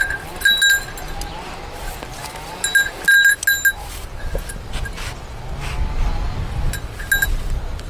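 Small bell on a pygmy goat's collar jingling in short bursts as the goat moves about, most at the start and about two and a half to three and a half seconds in, once more near the end. A low rumble builds in the second half.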